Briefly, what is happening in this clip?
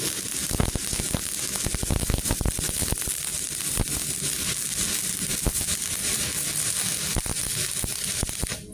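Stick-welding arc from an IE161 MOSFET inverter welder set to 120 amps, crackling and sizzling steadily with frequent sharp pops.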